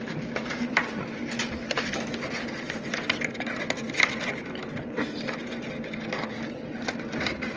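Yellow-naped Amazon parrot chewing and tearing a cardboard paper towel roll with its beak: irregular crackling and clicking, over a steady low hum.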